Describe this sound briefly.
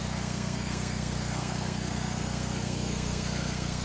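Pressure washer running steadily, its undercarriage spray bar hissing as it blasts water onto wet pavement and the underside of a zero-turn mower deck, with a steady low hum beneath the spray.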